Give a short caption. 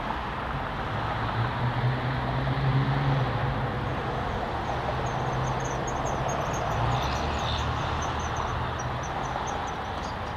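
Wind and tyre rush of a vehicle driving on a highway, picked up by a camera mounted outside on the hood, with a low engine and road drone underneath.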